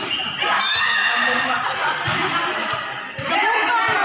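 A volleyball being hit and bouncing on a concrete court, a few sharp knocks, amid players and onlookers shouting and chattering.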